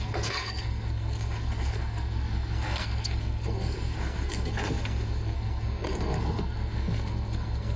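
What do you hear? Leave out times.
Mack MR garbage truck's diesel engine idling steadily, with scattered thumps and clatter as trash bags and a can are tipped by hand into the McNeilus rear loader's hopper.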